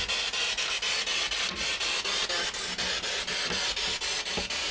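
Spirit box sweeping radio stations: loud static hiss chopped into rapid, evenly spaced pulses.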